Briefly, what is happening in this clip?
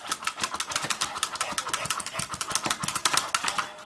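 A Boston terrier's claws scratching and pawing rapidly at a large inflated rubber ball.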